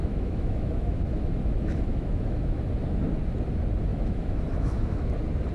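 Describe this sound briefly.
Wind buffeting the microphone: a steady low rumble.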